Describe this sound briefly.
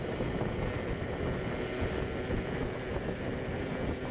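Motorcycle engine running at a steady cruising speed, with wind rush over the microphone.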